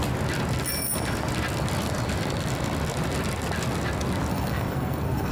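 Street ambience: a steady low rumble of traffic with scattered faint clicks and steps, and a short bright ring a little over half a second in.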